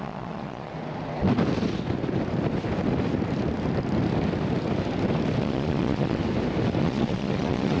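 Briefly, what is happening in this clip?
Steady rushing wind buffeting the microphone held out the open window of a moving pickup truck, with road and traffic noise beneath.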